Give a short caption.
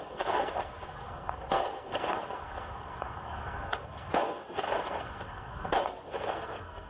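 Consumer firework cake, the 'Executioner' 9-shot cake that shoots flaming balls, firing its shots in sequence.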